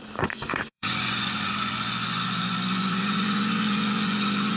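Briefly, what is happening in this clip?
Suzuki Sidekick off-roader's engine running steadily under load as it crawls through deep clay mud.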